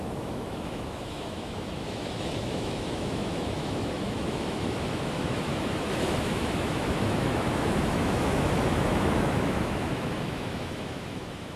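Ocean surf: a steady wash of breaking waves that builds over several seconds and eases off near the end.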